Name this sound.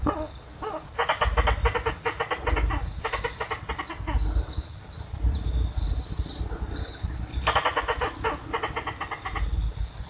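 animal calls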